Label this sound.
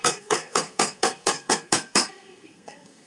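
hammer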